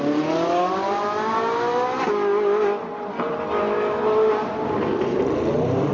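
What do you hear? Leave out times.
Several high-performance car engines revving and accelerating hard, the exhaust note climbing and falling in pitch again and again as the cars pull away and pass.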